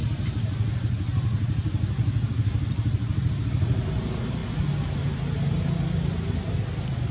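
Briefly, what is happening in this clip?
Steady low engine rumble, like a vehicle or motor running, with no clear start or stop.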